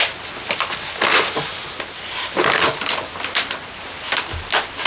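A bag of dry dog food crinkling and rustling in irregular bursts as a small Maltese dog roots around inside it with its head.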